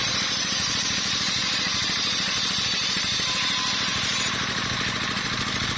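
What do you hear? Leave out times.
Engine-driven circular saw of a mobile sawmill running steadily, cutting coconut-palm wood.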